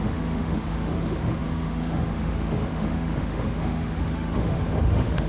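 Small motorboat's engine running at a steady speed, with wind buffeting the microphone and water rushing along the hull as the boat moves.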